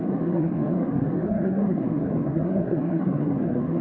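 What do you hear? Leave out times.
Steady cabin noise inside a Boeing 737-800: the drone of its CFM56 engines and the rush of air along the fuselage, an even low roar with no change.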